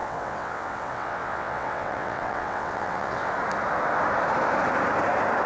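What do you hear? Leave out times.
A vehicle passing by.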